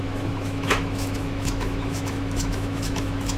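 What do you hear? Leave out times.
Small precision screwdriver turning a screw into a 3D-printed plastic part, with hands handling the part: quick faint clicks and scratches.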